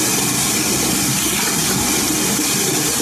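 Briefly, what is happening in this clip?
Water running steadily from a bathroom tap, with a few light knocks of things being handled at the sink.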